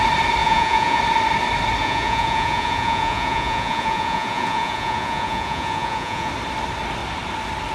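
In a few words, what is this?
train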